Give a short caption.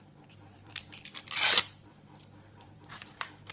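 A Panini sticker packet's wrapper being torn open by hand.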